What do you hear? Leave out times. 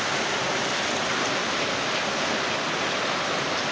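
Heavy rain falling in a steady downpour, an even hiss that does not let up.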